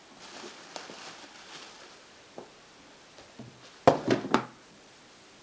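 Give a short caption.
Unpacking handling noise: cardboard and bubble wrap rustling with scattered light knocks as an aluminium-framed hard case is lifted out of its box.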